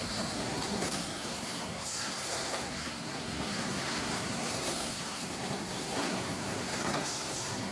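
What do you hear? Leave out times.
Automatic carton packing and case-sealing machinery running, a steady mechanical rumble with rattling from the roller conveyors.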